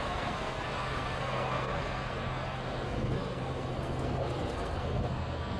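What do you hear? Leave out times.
City street traffic: motor vehicle engines running close by, with a steady low engine hum that comes and goes over a constant roar of road noise.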